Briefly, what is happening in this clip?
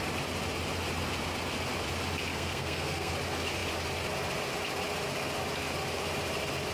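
Sand-making line machinery running: a steady mechanical drone of drive motors, a belt conveyor and a bucket-wheel sand washer.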